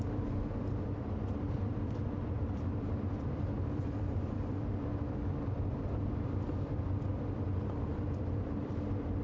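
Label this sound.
machine hum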